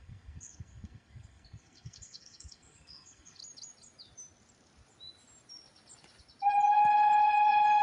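Small birds chirping in the trees. About six and a half seconds in, a steam locomotive's whistle sounds one long, loud, steady note as the train approaches in the distance.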